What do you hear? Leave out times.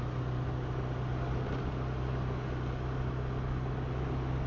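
A motor scooter's small engine running steadily while riding along, heard from the rider's seat.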